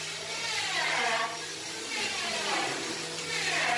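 Power tool in a woodworking shop whining over a steady low hum, its pitch dipping and recovering in repeated swoops about every second and a half, as if loaded and released against the wood.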